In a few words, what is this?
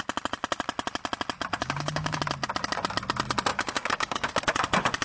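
paintball marker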